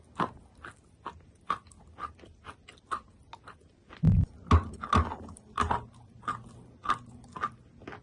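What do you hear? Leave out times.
Close-up biting and chewing of a soaked chalk block.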